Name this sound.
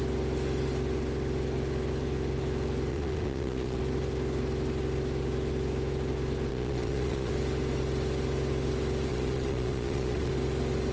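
drone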